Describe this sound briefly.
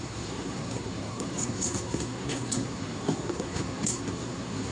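Small sharp metallic ticks and clicks, scattered and irregular, as tweezers and a fine hook tool touch the tiny levers and parts of a leaf shutter being reassembled.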